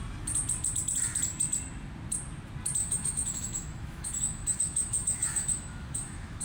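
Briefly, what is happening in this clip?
High, sharp chirps repeated throughout, sometimes in quick runs.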